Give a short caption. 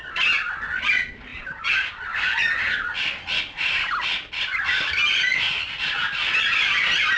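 Budgerigar chattering: a steady stream of fast, scratchy twittering and clicks.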